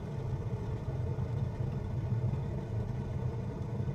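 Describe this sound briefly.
Proxxon mini lathe running while a parting tool cuts into a spinning 304 stainless steel bar.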